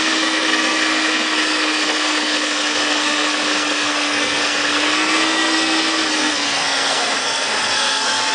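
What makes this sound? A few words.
table saw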